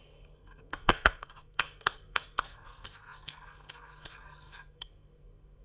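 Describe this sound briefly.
Steel spoon clinking and scraping against a small ceramic bowl while stirring aloe vera gel and coffee powder together.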